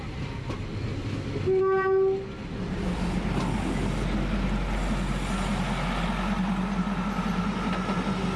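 State Railway of Thailand diesel railcar sounding its horn once, a single held tone of under a second about one and a half seconds in. The train then runs past very close by, its engine droning steadily.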